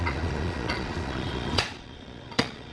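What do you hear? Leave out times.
A butcher's knife chopping beef on a wooden chopping block: a long series of irregular sharp knocks, some with a brief metallic ring from the blade, over a steady low background rumble.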